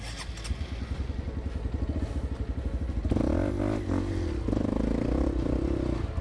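Dirt bike engine running at low revs under way, then revving up under throttle twice, at about three and four and a half seconds in, before easing off near the end.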